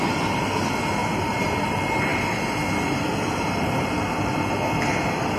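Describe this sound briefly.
Rubber extrusion and cutting production-line machinery running steadily: an even mechanical noise with a faint high whine over it.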